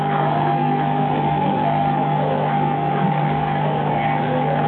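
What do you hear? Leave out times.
Aquarium filter pump humming steadily, two constant tones over a faint hiss.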